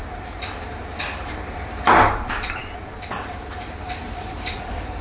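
A parakeet's beak pecking and clinking against a steel food bowl as it eats, with light scattered ticks and one sharp, loud clink about two seconds in.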